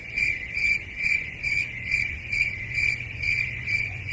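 Crickets chirping, an even high-pitched chirp repeating about two and a half times a second, over a faint steady low hum.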